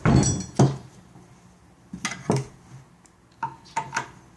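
Steel parts of a Japanese Type 11 light machine gun knocking and clinking as the barrel in its finned barrel jacket is lifted and fitted to the receiver: a loud ringing clank just after the start and another knock a moment later, then lighter knocks and clicks.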